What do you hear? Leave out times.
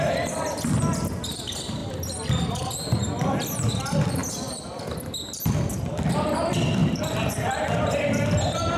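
Live basketball game in a large gym: a basketball dribbled on a hardwood court amid many short thuds and knocks, with players' and spectators' voices calling out. Everything echoes in the hall.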